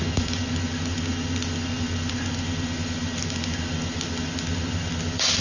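Rice frying faintly in a nonstick pan: a low, steady sizzle over a constant low hum. A short click comes about half a second in, and a brief louder burst of noise comes near the end.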